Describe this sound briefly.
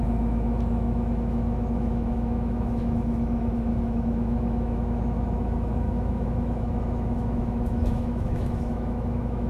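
Solaris Urbino 12 III city bus engine running while the bus drives, a steady drone whose pitch shifts in steps a few times, with a few light clicks and rattles.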